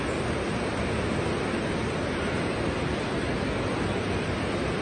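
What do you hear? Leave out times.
A steady, even rushing hiss with no distinct events.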